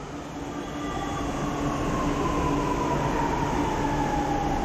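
Chennai Metro electric train running on the track with a steady rumble, its motor whine gliding slowly down in pitch.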